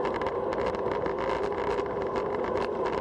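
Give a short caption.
Wind rushing over the microphone of a bicycle-mounted camera at speed, with tyre noise from the road and scattered small knocks and rattles from bumps.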